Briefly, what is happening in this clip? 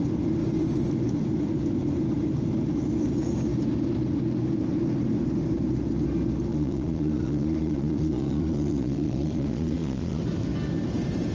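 Steady, deep drone of an airliner's engines and rushing air, heard from inside the passenger cabin in flight.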